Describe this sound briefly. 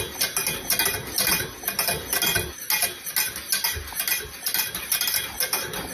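A metal utensil ticking and scraping against a small stainless steel saucepan while stirring water and pectin at a rolling boil.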